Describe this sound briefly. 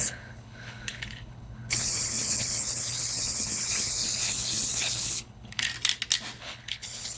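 Aerosol spray paint can hissing steadily as paint is sprayed onto water, in long bursts.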